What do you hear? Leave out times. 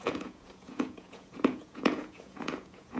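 A Russian chalk egg being bitten and chewed close to the microphone: a continuous run of irregular crunches.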